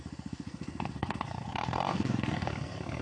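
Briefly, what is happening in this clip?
Off-road motorcycle engine running with a fast, even firing beat.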